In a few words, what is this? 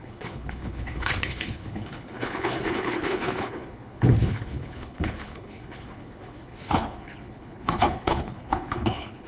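plastic jug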